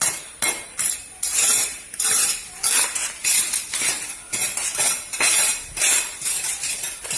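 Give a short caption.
Steel trowel scraping and knocking on wet cement mortar in quick, irregular strokes while a concrete drain channel is plastered.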